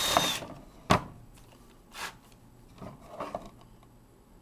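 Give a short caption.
Cordless drill boring pilot holes through the plastic wall of an Otterbox 3250 case, running in three bursts that each rise in pitch as the motor spins up.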